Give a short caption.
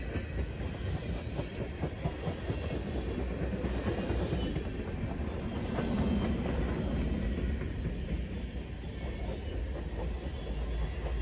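Freight train tank cars rolling past at close range: a steady rumble of steel wheels on rail, with rapid clicking and clacking from the wheels.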